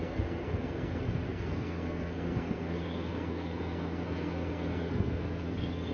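A steady mechanical hum with an even rushing noise, holding at one level without a break.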